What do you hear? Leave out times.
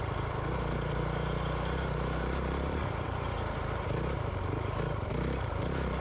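A motor vehicle's engine running steadily at a constant level, with a heavy low rumble.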